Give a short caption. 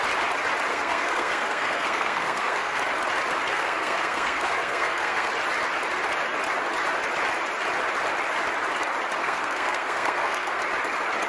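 A large audience applauding: dense, even clapping that keeps up without a break.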